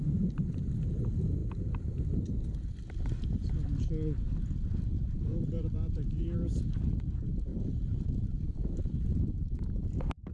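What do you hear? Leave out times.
Wind buffeting the microphone with the rumble of bicycle tyres rolling on a paved path, a loud, steady low rush.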